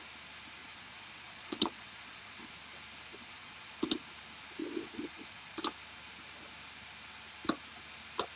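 Computer mouse button clicks: about six short, sharp clicks spaced a second or two apart, several of them in quick pairs, with a few softer knocks in between.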